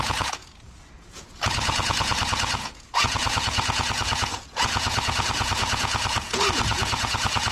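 Airsoft light machine gun firing on full auto in long rapid bursts: a burst at the start, a pause of about a second, then four or five more long bursts separated by short breaks.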